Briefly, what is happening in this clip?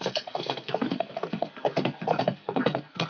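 Horses galloping.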